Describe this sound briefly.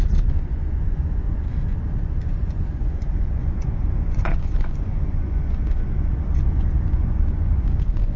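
Road and engine rumble heard from inside a moving car.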